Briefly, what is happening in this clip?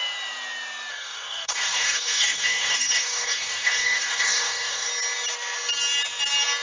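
Table saw cutting a shallow groove into the edge of 3/4-inch plywood, the blade singing steadily through the wood.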